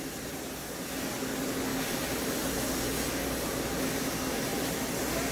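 Diesel train engines idling at a standstill: a steady low drone with a held hum, growing slightly louder about one and a half seconds in.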